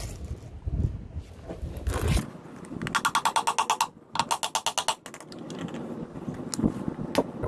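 A hand ratchet clicking rapidly in two short runs, about a second each, while a bolt on a motorcycle engine's stator cover is backed out, with a few light metal knocks and handling noise around them.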